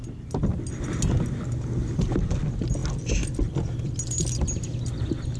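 A bass being handled on a plastic fish-measuring board in a boat: scattered knocks, taps and rattles, the loudest a few seconds in, over a steady low hum.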